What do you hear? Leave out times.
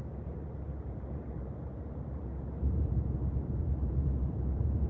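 Steady low drone of a MAN TGX 480 truck cruising on a motorway, with engine and road noise heard from inside the cab.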